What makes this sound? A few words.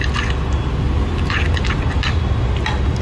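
spoon stirring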